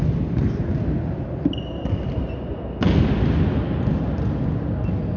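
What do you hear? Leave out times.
Volleyballs being struck and bouncing on a hard indoor court, repeated sharp thuds echoing in a large sports hall, over a steady background of hall noise.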